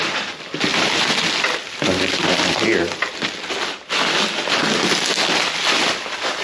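Plastic bubble wrap and sheeting crinkling and rustling as it is pulled off a steel work-platform frame and bunched up by hand, uneven and stop-start.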